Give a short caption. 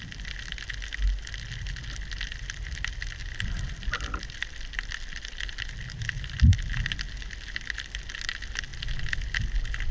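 Underwater ambience heard from below the surface: a steady water hiss and low rumble.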